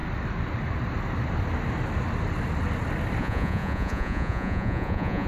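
A Douglas DC-3's two radial piston engines running at taxi power, a distant, steady rumble that grows slowly louder as the plane rolls along the runway. Wind buffets the microphone.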